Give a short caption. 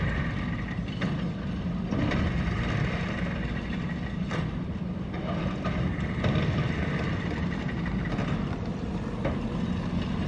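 Long-reach demolition excavator running with a steady engine drone while its hydraulic jaws work at the concrete floors, with scattered sharp cracks and knocks of breaking concrete and debris.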